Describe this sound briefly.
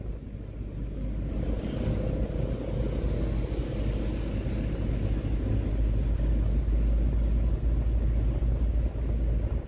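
Minibus engine and road noise heard from inside the passenger cabin: a steady, deep rumble while driving.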